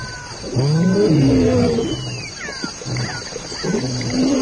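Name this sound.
lion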